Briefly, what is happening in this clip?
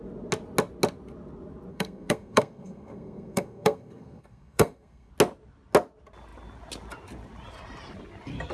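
Hammer blows on timber, driving a round toothed timber connector into a beam, as a series of sharp knocks in bursts.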